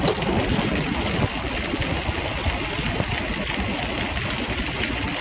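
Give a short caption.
Wind buffeting the microphone of a moving bicycle, with the tyres rolling over brick paving and many small clicks and rattles from the bike.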